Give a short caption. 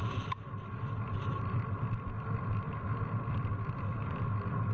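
Steady rumble of a mountain bike rolling over pavement, picked up by a GoPro riding along: tyre and wind noise with a low drone that never lets up.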